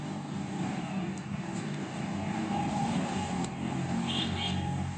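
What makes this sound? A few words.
engine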